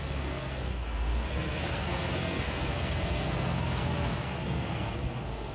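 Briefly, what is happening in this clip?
Diesel engine of a 2007 International bucket truck, a 7.6-litre International DT466, running at low speed as the truck drives slowly across gravel, with tyre noise.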